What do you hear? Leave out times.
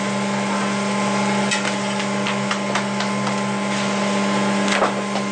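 Metal spatula clicking and scraping on a large flat griddle (tawa) as naan are turned, in many short sharp knocks, over a loud steady machine hum.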